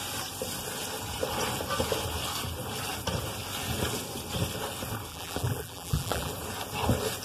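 Kitchen tap running onto precooked hominy in a stainless steel colander while hands rub and turn the wet kernels: a steady splashing hiss with scattered small clicks and rustles.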